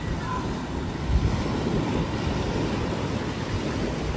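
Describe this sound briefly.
Small Gulf of Mexico waves washing onto a sandy beach, with wind rumbling on the microphone in irregular gusts.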